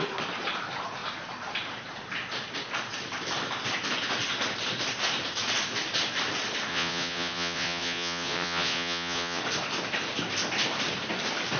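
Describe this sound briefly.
A choir making a rain-like patter of many small overlapping clicks and taps.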